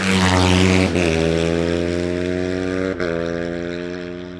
bob smith spring cup ... ultra-lightweights practice ... luhd pm-01 mics to zoom h5 ...